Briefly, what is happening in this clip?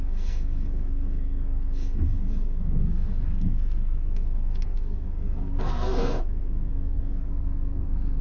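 Inside a car's cabin: steady low engine and road rumble of a car moving slowly through a parking manoeuvre.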